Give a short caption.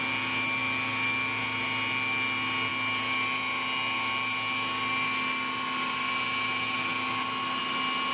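Radio-controlled EC135 scale model helicopter running in a low hover, its motor and rotors making a steady loud whine.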